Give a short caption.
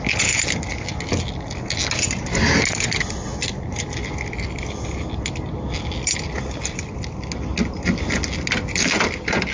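A set of keys jangling among irregular clicks, knocks and handling noises as a pickup truck's door is opened and someone climbs into the cab.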